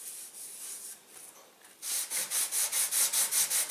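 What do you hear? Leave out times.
Sanding block rubbed fast back and forth over a carved wooden glider wing, shaping the wingtips. It comes in long spells of quick even strokes with short quieter pauses between.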